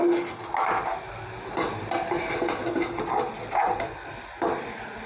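A metal spatula stirring sweet corn in a steel saucepan, with irregular scrapes and clinks against the pan. Under them there is a faint sizzle of the corn roasting in butter and masala.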